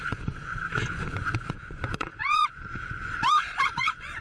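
Nautique tow boat's engine running under the rush of its wake, with short high-pitched screams breaking in, one about halfway through and several quick ones near the end.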